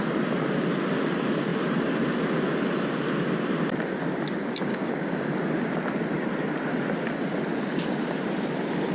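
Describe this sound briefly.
Steady rush of small waves washing onto a sandy beach, with wind on the microphone and a few light clicks.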